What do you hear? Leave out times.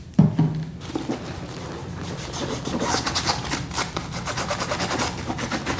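A cloth rag rubbing and wiping along a backpack's nylon shoulder strap.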